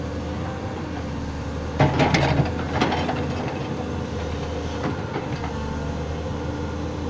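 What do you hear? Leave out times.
Hyundai 450LC crawler excavator working: its diesel engine and hydraulics run with a steady hum and whine.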